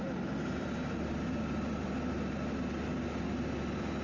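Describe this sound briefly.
Yanmar YH850 crawler combine harvester's diesel engine running steadily and loudly as the machine travels on its tracks.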